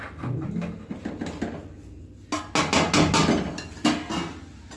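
Steel spoon scraping and clinking against a steel pot as rice flour is stirred into hot water. Quiet scraping at first, then a run of sharp metal clinks about two and a half seconds in, lasting a couple of seconds.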